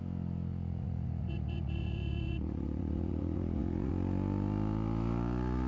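Jawa 42 Bobber's single-cylinder engine through a free-flow full-system race exhaust, accelerating hard through the gears. The pitch climbs, drops at an upshift just after the start and again near two and a half seconds in, then climbs again. The note is loud with a sharp treble edge, the exhaust's ceramic-wool packing not yet burnt in, and a short high beeping tone sounds about one and a half seconds in.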